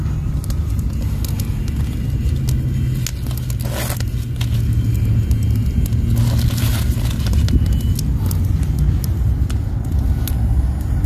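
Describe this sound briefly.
Wood fire crackling and popping in an open fire pit, scattered sharp snaps over a steady low rumble.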